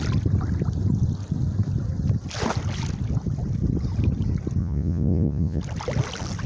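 Water splashing and sloshing right at the microphone as a swimmer moves through river water with the phone held at the surface, over a steady rumble of wind on the microphone. A louder splash comes about two and a half seconds in and another near the end.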